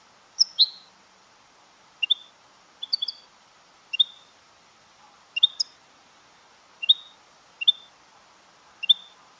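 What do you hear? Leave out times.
White-mutation European goldfinch calling.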